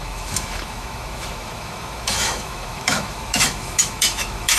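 Metal spatula and tongs scraping through rice noodles and vegetables in a large wok while they are tossed together. In the second half come a run of sharp clinks of metal on the pan.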